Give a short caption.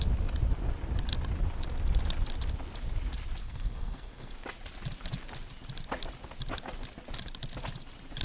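Mountain bike descending a dirt forest trail at speed: wind buffeting the helmet-mounted microphone and tyres rumbling over the ground, with scattered clicks and rattles from the bike over roots and rocks.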